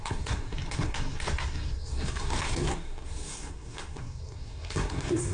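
Battery-powered remote-control toy quad driven in short spurts: a brief whir of its small electric motor and a run of irregular plastic clicks and clatter.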